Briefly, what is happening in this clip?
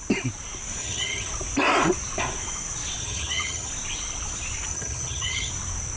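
Tropical streamside forest ambience: a steady high insect drone.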